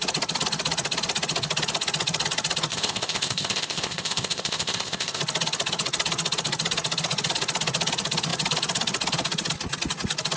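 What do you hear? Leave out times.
Antique treadle sewing machine running steadily and faintly as it stitches embroidery.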